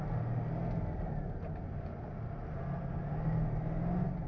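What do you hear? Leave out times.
Ford F-350's 6.0 L Power Stroke V8 turbo diesel running as the truck creeps along in four-wheel low, heard from inside the cab.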